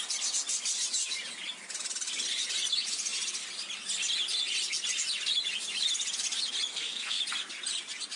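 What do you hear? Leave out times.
Budgerigars chattering continuously in quick, high twittering warbles.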